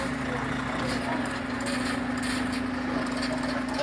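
Volvo FH 750 heavy truck's 16-litre inline-six diesel idling steadily, with one sharp knock near the end.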